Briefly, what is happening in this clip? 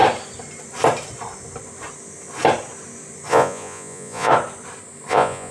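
Kitchen knife roll-cutting a peeled luffa into chunks on an end-grain wooden cutting board, the gourd turned between cuts.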